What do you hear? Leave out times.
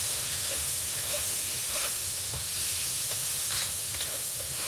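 Garlic scapes and pork belly sizzling in hot oil in a wok, just added and being stir-fried. A metal spatula turns them, scraping the pan now and then.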